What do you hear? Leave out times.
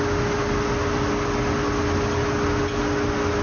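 Steady machine hum with two constant droning tones over an even hiss, with a couple of faint metallic clicks.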